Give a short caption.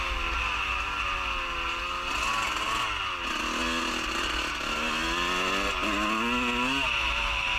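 Dirt bike engine heard from the bike itself while riding. It revs up and drops back again and again as it works through the gears, with wind rumbling on the microphone.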